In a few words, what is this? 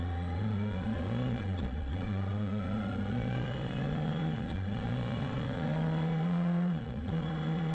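motorcycle engine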